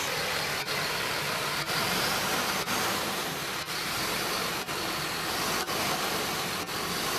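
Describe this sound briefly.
Tandem-axle diesel dump truck driving slowly over a muddy dirt track, its engine running steadily with the rumble of the truck.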